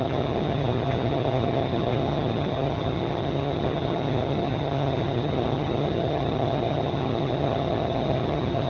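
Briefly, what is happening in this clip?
Vertical wind tunnel for indoor skydiving running at flying speed: a steady, loud rush of air from its fans with a constant high whine.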